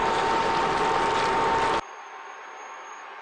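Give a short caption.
Fried rice with vegetables and shrimp sizzling in a hot cast-iron pot while being turned with a wooden spoon, with small scraping clicks from the stirring.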